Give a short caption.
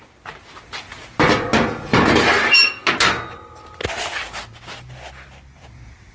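A few separate scrapes and squeaks.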